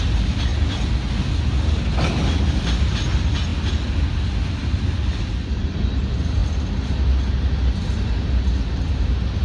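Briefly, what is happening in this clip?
Mixed freight train cars rolling past on the track.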